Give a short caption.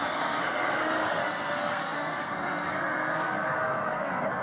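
Heavy dump trucks driving, their diesel engines running with a steady drone.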